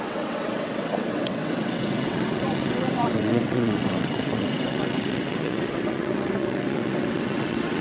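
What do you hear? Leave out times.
Race-circuit background: car engines running out on the track, steady throughout, with indistinct voices mixed in.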